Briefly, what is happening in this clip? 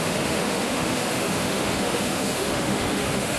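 1925 Gardner 4T5 hot-bulb oil engine running steadily and loudly.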